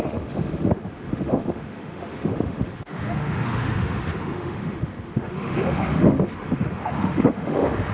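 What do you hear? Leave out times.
A woman's voice making exclamations, including a few drawn-out rising-and-falling calls, over wind buffeting the microphone and surf breaking.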